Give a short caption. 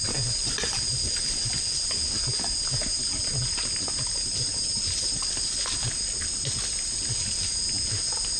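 A steady chorus of night insects trilling in several high-pitched bands, with peccaries feeding close by making short, low, irregular grunts.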